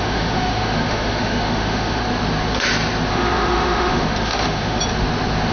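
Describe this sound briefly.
TIG welding torch making short tack welds on steel grate bars.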